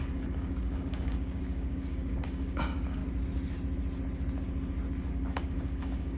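Steady low background hum, with a few faint clicks and rustles of hands handling a chunky crocheted hat to unfasten its pom-pom.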